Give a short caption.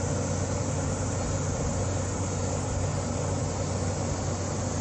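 Steady low machine hum of a ventilation blower, as of the air conditioning that feeds a large flexible air duct, running evenly without change.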